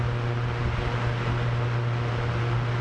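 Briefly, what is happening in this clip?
Drone propellers humming steadily at one unchanging pitch, with a gusty wind rush underneath.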